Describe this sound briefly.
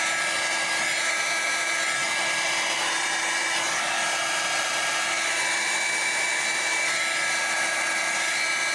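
Revlon hair dryer running steadily: a constant rush of air with a thin, high motor whine.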